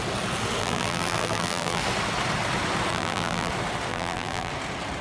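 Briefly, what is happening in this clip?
American Flyer model train running past on the layout's track.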